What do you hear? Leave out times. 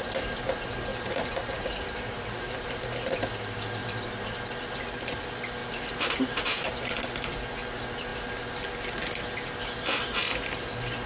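Irregular small clicks and taps of screws being worked out of the plastic bottom case of an MSI Wind U123 netbook, over a faint steady hum.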